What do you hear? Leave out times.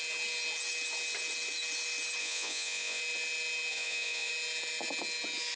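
A machine motor runs with a steady whine.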